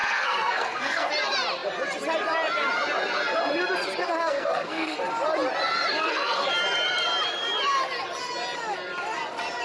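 Crowd of fight spectators shouting and cheering, many voices overlapping, with one voice holding a long high yell about six and a half seconds in.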